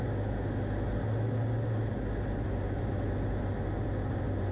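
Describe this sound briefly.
Engine and propeller of a JMB VL3 light aircraft running steadily on final approach and into the landing roll, a loud drone with a low hum.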